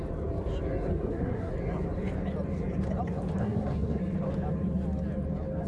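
A low, steady rumble with a held tone above it, under faint, indistinct voices.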